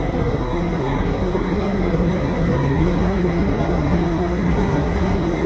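Semi truck's diesel engine running at a steady idle, a constant low hum and rumble, while the rig creeps slowly in reverse and comes to a stop.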